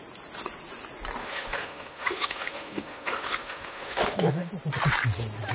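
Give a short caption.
Footsteps on a forest trail, irregular crackles and knocks from each step, over a steady high-pitched drone of insects.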